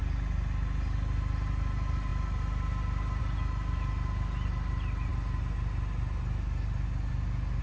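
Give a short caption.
A car engine idling with a steady low rumble and a faint hum.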